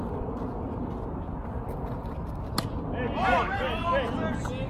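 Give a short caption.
Players and spectators shouting across a floodlit baseball field over a steady low rumble.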